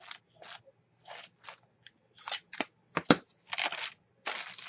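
A handheld ink-blending pad swiped and scrubbed over crinkled notebook paper in a string of short, scratchy strokes, with two sharp taps a little past two and a half seconds in.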